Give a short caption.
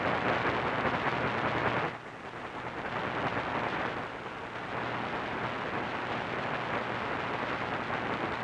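Static hiss and crackle from an AM radio tuned to a distant medium-wave station on 1490 kHz, with no programme coming through, over a faint steady low hum.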